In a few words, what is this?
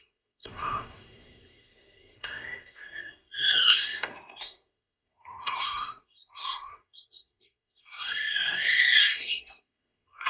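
bird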